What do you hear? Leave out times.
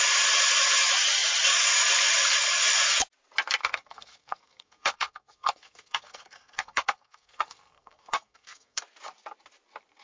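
A power tool runs at full speed in two stretches.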